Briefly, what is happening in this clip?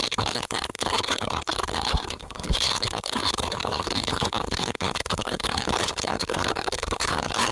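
Riding down a rough dirt trail: steady rolling and rattling noise, broken by frequent sharp knocks as the ride jolts over bumps and stones.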